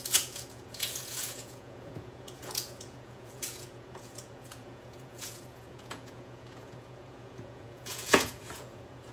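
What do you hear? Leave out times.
Kitchen knife slicing and dicing a yellow onion on a cutting board: irregular knocks of the blade against the board, a few much louder than the rest, over a steady low hum.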